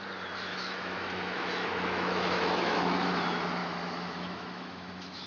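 A car passing by on the road: tyre and road noise swells to a peak about halfway through, then fades. A steady low hum runs underneath.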